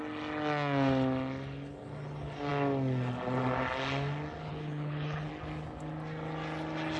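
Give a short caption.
MXS-RH aerobatic monoplane's piston engine and propeller running at high power through aerobatic manoeuvres.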